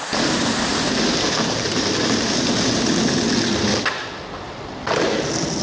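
Skateboard wheels rolling on concrete. About four seconds in a sharp click cuts the rolling off for about a second, and it comes back with a sudden landing and the board rolling on.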